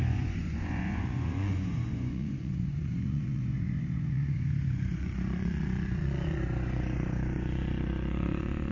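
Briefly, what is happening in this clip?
Motocross dirt bikes riding the track, their engines revving up and down with the throttle, pitch rising and falling as they pass.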